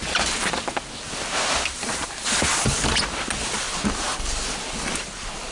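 Rustling of tent fabric and clothing with scattered light clicks and knocks as someone climbs out of a rooftop tent onto its ladder, with a short hissing rustle about two and a half seconds in.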